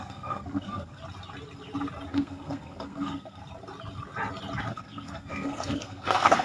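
A sudden loud splash about six seconds in, as a hooked African catfish (lele dumbo) thrashes at the pond's surface on the strike. Before it there is only low background sound.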